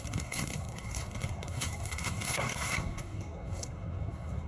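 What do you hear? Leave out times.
Crisp, flaky layers of a curry puff crackling as a knife cuts down through the pastry.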